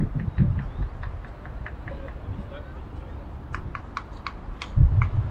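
A series of light, sharp clicks, scattered at first and then a quick run of about six about three and a half seconds in, with a few dull low thumps near the start and the end.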